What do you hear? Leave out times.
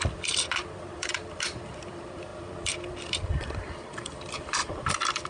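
Plastic toy train cars being handled on a table: scattered light clicks and knocks with brief rustling.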